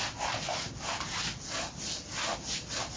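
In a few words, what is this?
rubbing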